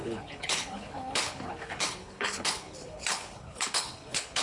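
Hand hammer striking hot leaf-spring steel on an anvil: about ten sharp, ringing metal blows at an uneven pace, coming quicker near the end, as a billhook blade is forged.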